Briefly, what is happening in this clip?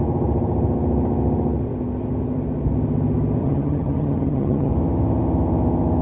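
Heavy truck's diesel engine running steadily on the engine brake while descending a steep grade in gear, heard from the cab.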